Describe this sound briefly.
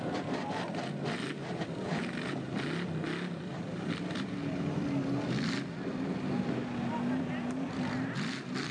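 Demolition derby car engines running and revving with the knocks of collisions, over crowd noise.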